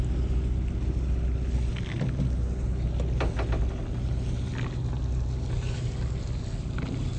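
Sportfishing boat's engine running with a steady low hum, with a few brief faint clicks and knocks over it.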